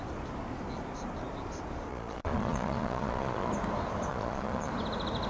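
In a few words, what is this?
diesel locomotive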